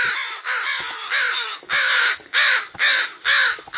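Several crows cawing, with harsh calls repeated over and over: overlapping at first, then about two caws a second. The crows are yelling at a person walking below them as they follow her around.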